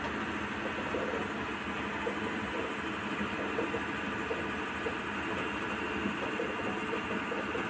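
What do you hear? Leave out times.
Hyundai 215L crawler excavator's diesel engine running steadily as the machine works.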